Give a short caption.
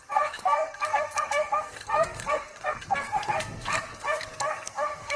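Beagles baying while running a rabbit's scent trail, several hound voices overlapping in a continuous chorus.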